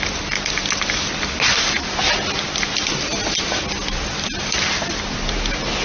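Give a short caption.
Scattered small clicks and taps from equipment being handled on a workbench.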